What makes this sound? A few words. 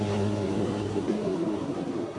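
turboprop aircraft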